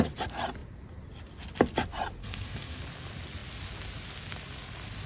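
Chef's knife cutting through crisp-skinned smoked pork belly and knocking on a wooden cutting board, in two quick runs of cuts. About two and a half seconds in, a steady sizzle of pork belly and jjajang ramen frying on a griddle pan takes over.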